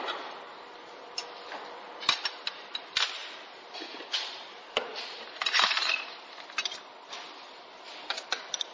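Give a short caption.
Irregular metallic clinks, taps and knocks as an Allen key and steel machine parts are handled while the guide barrier and star-wheel turntable of a bottle filling machine are unbolted, over a faint steady hum.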